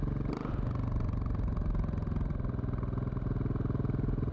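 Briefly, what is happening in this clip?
KTM 690 SMC R single-cylinder engine through an aftermarket Leovince SBK exhaust while riding, its pitch rising and falling several times as it revs and eases off.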